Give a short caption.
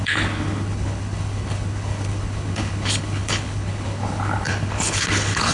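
Paper pages of a booklet being handled and turned by hand: a few light clicks and taps.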